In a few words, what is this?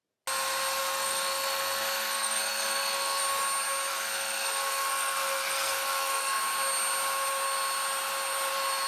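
router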